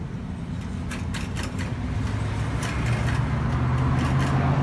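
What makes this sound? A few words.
road traffic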